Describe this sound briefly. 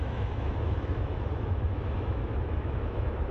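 Jet engines of a KLM Boeing 777 taxiing.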